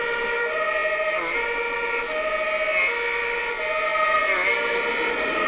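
German fire engine two-tone siren (Martinshorn) sounding continuously, alternating between a low and a high pitch, heard from inside the cab of a moving fire engine.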